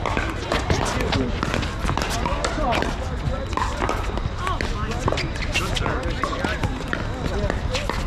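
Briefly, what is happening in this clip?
Pickleball rally: irregular sharp pops of paddles hitting the plastic ball, with ball bounces on the hard court.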